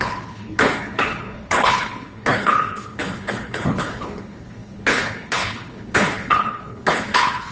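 Table tennis rally: a plastic ping-pong ball clicking back and forth off the table and the paddles, each hit with a short ping, about two or three hits a second.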